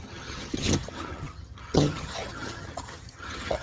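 Footsteps on grass while the camera is carried and handled: a few soft thumps about a second apart over a low rumble of handling noise.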